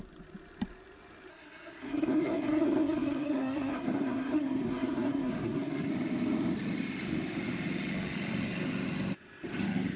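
Half-inch spindle gouge cutting a resin-and-wood bottle stopper blank spinning on a wood lathe: after two sharp clicks, a loud, steady cutting noise with a hum in it sets in about one and a half seconds in as resin ribbons peel off. The cut breaks off briefly twice near the end.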